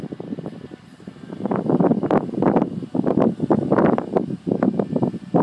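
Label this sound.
wind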